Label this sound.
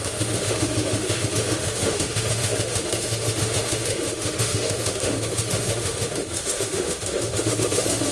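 sewing machine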